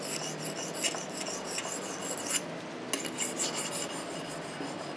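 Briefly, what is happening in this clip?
Butterfly knife blade being sharpened on a whetstone: steel scraping across stone in repeated strokes.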